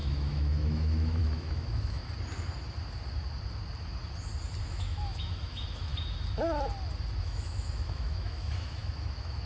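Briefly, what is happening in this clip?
Forest ambience: insects drone steadily at a high pitch.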